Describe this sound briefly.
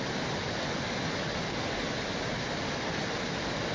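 Running water rushing steadily as an even hiss, with no breaks or changes.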